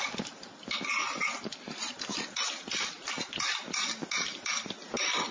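Metal spoon scraping and tapping against a bowl in a run of irregular sharp clicks, as thick batter is worked out of it into a pan of hot melted butter, which sizzles underneath.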